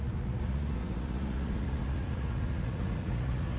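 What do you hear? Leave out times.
A 2016 Camaro's 6.2-litre LT1 V8 with long-tube headers running on a chassis dyno, revs rising and falling several times.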